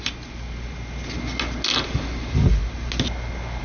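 Small plastic scale-model parts being handled on a cutting mat: a handful of light clicks and taps, the sharpest about two seconds in, followed by a soft thump.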